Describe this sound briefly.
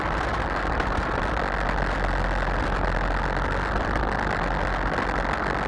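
Easykart's two-stroke kart engine running steadily at low speed, heard close up from on board.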